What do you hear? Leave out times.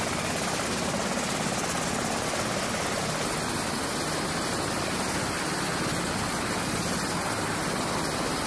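MH-60S Seahawk helicopter's main and tail rotors and twin turboshaft engines running loud on a ship's flight deck.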